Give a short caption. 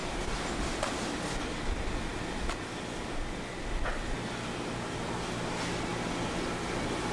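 Steady machinery running, a continuous rumble with a low hum, with scattered knocks and clatters on top.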